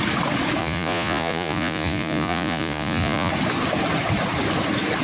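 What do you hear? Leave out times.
Steady rushing of a flowing stream.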